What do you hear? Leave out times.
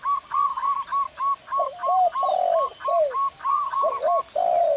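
Zebra doves and spotted doves cooing.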